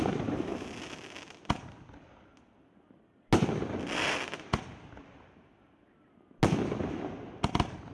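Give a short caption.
A 2-inch, 19-shot fireworks cake firing shot by shot. Each shot is a short sharp pop as a tube launches.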